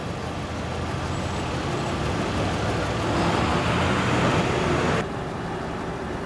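Steady rumble of an approaching commuter train mixed with road traffic, swelling for a couple of seconds and then cutting off suddenly about four and a half seconds in. A lower, steadier hum with a faint held tone follows.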